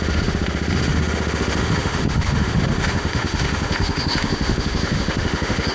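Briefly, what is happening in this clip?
A small engine running steadily with a fast even pulse, the loudest sound throughout.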